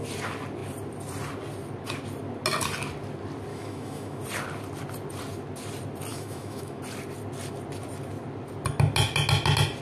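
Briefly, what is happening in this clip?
Metal spoon clinking and scraping against a glass bowl while stirring sugar into diced watermelon rind. The clinks come irregularly.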